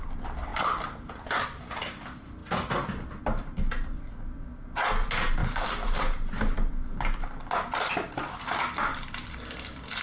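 Hockey card pack wrappers being torn open and crinkled by hand, in irregular scratchy rasps that come thickest in the second half.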